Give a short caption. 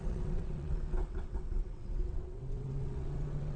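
Stage 2 tuned BMW 340i's B58 turbocharged 3.0-litre inline-six running under light throttle at low speed, over a steady low rumble.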